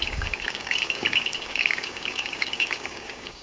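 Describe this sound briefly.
Battered potato pakoras deep-frying in a pot of hot oil, a steady sizzle full of fine crackles.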